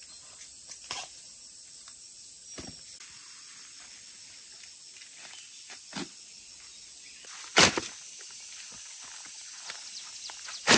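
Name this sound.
insects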